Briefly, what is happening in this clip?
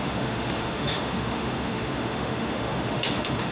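Steady whoosh of a commercial kitchen's ventilation fan.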